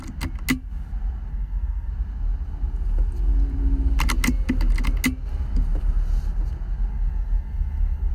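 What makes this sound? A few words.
air rifle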